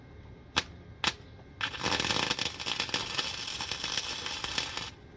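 Flux-core wire-feed welding arc from a Harbor Freight Titanium Flux 125 welder, tacking onto a car's exhaust pipe overhead. Two brief crackles about a second in, then a steady loud crackling arc for about three seconds that cuts off suddenly.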